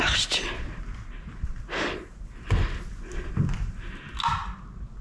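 Scattered knocks, clicks and scuffs of people moving about, with a breathy hiss about one and a half seconds in and one sharp knock about four seconds in.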